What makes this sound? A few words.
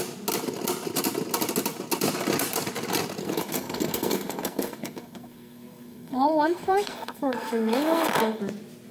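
spinning top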